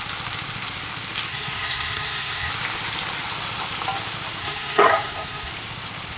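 Chicken pasta sizzling steadily in a hot pan as milk is poured in, with one sharp clink that rings briefly a little over four seconds in.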